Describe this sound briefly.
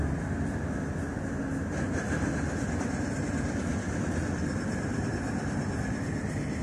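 Heavy machinery running steadily, with indistinct voices in the background.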